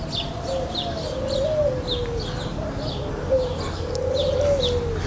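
A dove cooing in low, drawn-out, wavering calls, with small birds chirping repeatedly in the background.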